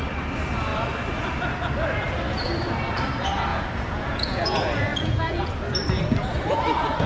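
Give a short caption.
Dodgeballs thudding and bouncing on a gym court, with players shouting and calling across the court, echoing in a large hall.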